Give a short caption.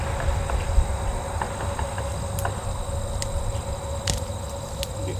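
Insects trilling steadily outdoors in several high pitches, over a low rumble, with a few light clicks and rustles scattered through.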